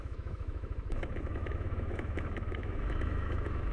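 Yamaha Aerox 155 scooter being ridden, its engine running under a steady low wind rumble on the microphone, with a run of light clicks and rattles from about a second in.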